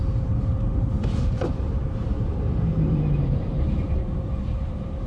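Cabin noise of a Toyota Crown sedan being driven slowly: a steady low rumble of engine and tyres. Two sharp clicks stand out, one just after the start and one about a second in.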